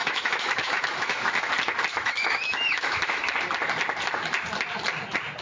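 Small audience applauding, many hands clapping steadily, with a brief high whistle-like tone that rises and falls about two seconds in.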